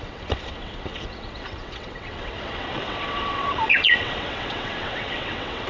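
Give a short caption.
A songbird singing one held whistled note.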